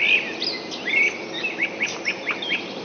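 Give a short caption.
American goldfinches singing.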